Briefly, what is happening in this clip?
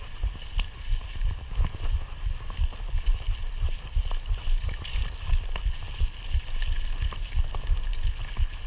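Mountain bike riding over dirt singletrack: a steady rumble of tyres and wind on the microphone, with the bike rattling and knocking over bumps.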